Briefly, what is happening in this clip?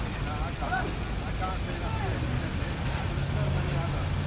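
An engine idling amid street traffic.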